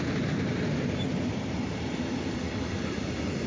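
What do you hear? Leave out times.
Freight trains rolling past close by: the wheels of a long container train's flat wagons rumble and clatter steadily over the rails.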